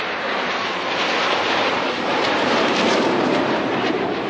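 Jet engine noise from a formation of KAI T-50B jets flying overhead, each with a single turbofan. The noise is a steady rush that swells louder about halfway through.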